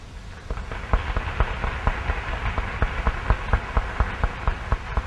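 Audience applause: scattered, irregular hand claps starting about half a second in and running steadily.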